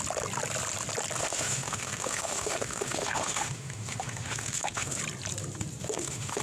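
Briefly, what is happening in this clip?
Water sloshing and splashing irregularly in a plastic basin as hands rub, dip and crumble a soft sand-cement block in it.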